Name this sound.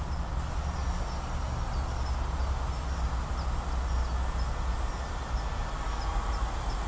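wind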